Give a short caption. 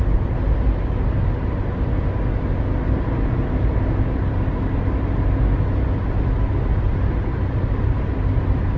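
Steady outdoor background rumble with a few faint steady hum tones underneath, unchanging throughout.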